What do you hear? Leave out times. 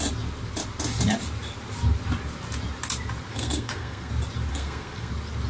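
Small precision screwdriver working screws out of a laptop's plastic bottom cover: irregular small clicks and ticks of the bit and screws, over a low steady hum.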